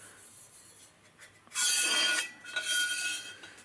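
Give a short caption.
Copper fire tube being slid through a copper pipe boiler shell, metal on metal.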